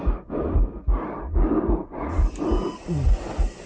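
Heavy, labored breathing and grunts in quick, irregular bursts, each with a dull low thump, about two a second.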